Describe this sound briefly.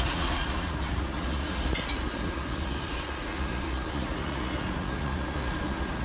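TEP70 diesel locomotive's 16-cylinder diesel engine running steadily as the locomotive rolls slowly toward the listener: a continuous low rumble.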